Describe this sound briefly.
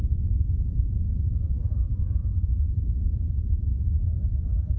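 A steady deep rumble with no distinct events.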